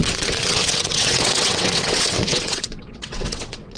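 A plastic potato chip bag crinkling and crackling as it is handled and set aside, dying away about three seconds in.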